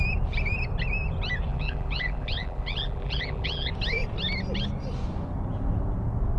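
A bird calling a rapid, even series of high chirps, about four a second, which stop about four and a half seconds in, over a steady low rumble.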